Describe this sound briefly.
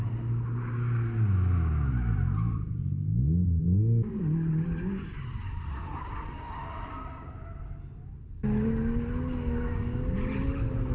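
Drift car engine revving up and down in long swoops as the car slides through a corner, with tyre squeal from the spinning, skidding rear tyres. The sound changes abruptly several times.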